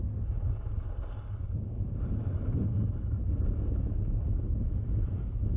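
Wind buffeting the skier's head-mounted camera microphone at speed, a steady low rumble, with the hiss of skis sliding and carving on packed snow swelling every second or two as the skier turns.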